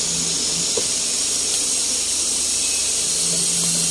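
Steady high-pitched hiss of an insect chorus in the forest.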